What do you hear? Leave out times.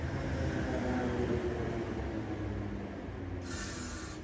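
British Rail Class 317 electric multiple unit running into a station platform and braking to a stop. Its motor and wheel noise grows louder as it draws alongside, with whining tones falling in pitch as it slows.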